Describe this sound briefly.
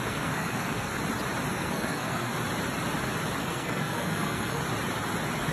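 Steady, even rushing noise without a break, with no goose calls or other distinct sounds standing out.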